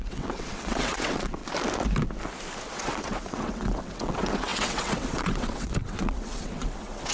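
Footsteps through deep, frozen snow, an irregular run of crunches, with low wind noise on the microphone.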